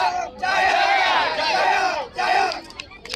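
A squad of men shouting together in unison, a few loud drawn-out calls that stop about two and a half seconds in. A few sharp clicks follow.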